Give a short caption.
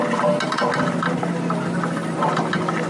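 Scattered light clicks and taps of a hand tool and small screws as the screws around a mini excavator joystick's mounting plate are backed out and handled, over a faint steady hum.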